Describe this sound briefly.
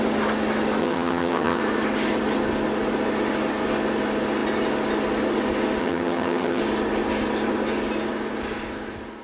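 Pressure washer running, its pump hum and water jet spray loud and steady, starting and stopping abruptly several times.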